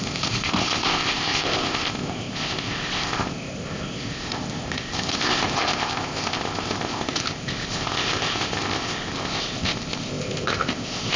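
Reformed gym chalk, made with gel, crushed and crumbled in bare hands: irregular crunchy crackles and snaps. The sharpest snap comes about ten and a half seconds in.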